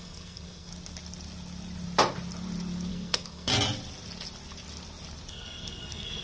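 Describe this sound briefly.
Eggs with chopped onion frying in a large iron wok.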